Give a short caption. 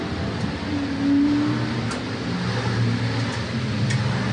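Scattered clicks and knocks from a large cantilever patio umbrella's metal pole, frame and cross-base stand as it is handled and adjusted.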